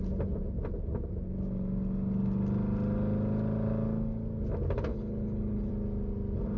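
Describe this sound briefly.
Supercharged 6.2-litre HEMI V8 of a Jeep Grand Cherokee Trackhawk running through a GtHaus Meisterschaft exhaust, heard from inside the cabin while driving, its note swelling several times as it accelerates and easing off between. Scattered sharp exhaust pops cut through the drone.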